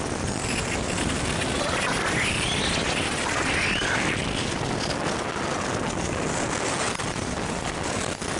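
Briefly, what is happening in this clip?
VIA Rail passenger train's coaches rolling past on a curve, the wheels clicking and clattering over the rails.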